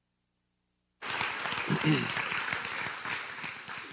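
Silence for about a second, then the sanctuary sound cuts in suddenly: a congregation clapping, with a brief voice, dying away gradually.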